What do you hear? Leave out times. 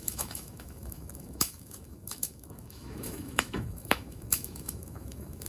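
Bonfire of dry twigs and brush burning, with sharp crackles and pops scattered throughout.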